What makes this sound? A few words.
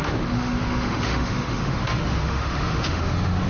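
vehicle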